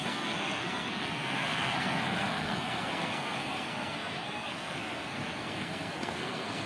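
Small sea waves washing onto a rocky, pebbly shore: a steady rush of surf that swells briefly about two seconds in.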